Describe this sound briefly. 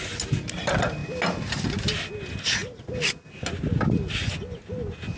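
Scattered clicks and light scrapes of a wrench and hands working a brass compression elbow on a solar collector's copper pipe, with faint voices in the background.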